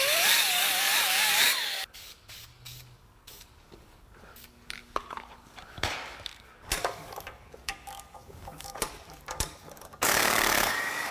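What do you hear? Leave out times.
Power grinder smoothing a tack weld on a rusty exhaust flange.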